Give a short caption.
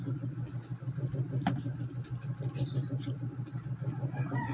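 Eating by hand: chewing of chicken adobo and rice with a few sharp clicks, over a steady low hum.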